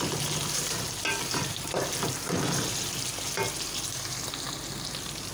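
Mutton pieces with browned onions and ginger-garlic paste sizzling in oil in a metal pot, being fried (bhuna) to cook off the raw ginger-garlic. A spoon stirs through them, scraping and knocking against the pot several times.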